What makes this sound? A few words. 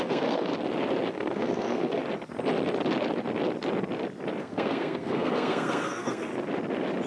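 horse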